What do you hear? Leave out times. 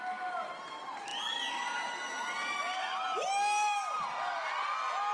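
Concert crowd cheering.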